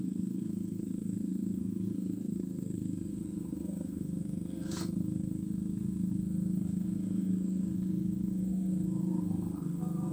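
A steady low droning hum with a fine rapid pulse throughout, broken by one sharp click about halfway through and faint higher tones near the end.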